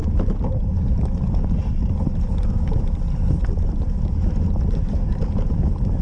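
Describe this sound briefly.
Steady low rumble of wind buffeting an action camera's microphone, mixed with tyre and frame noise from a cyclocross bike rolling over bumpy grass and dirt, with a few faint knocks.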